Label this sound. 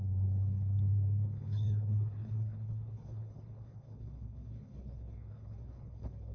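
kitten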